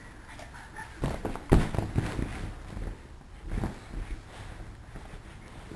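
A toddler moving about: a few dull thumps and soft rustling, the loudest thump a little under one and a half seconds in.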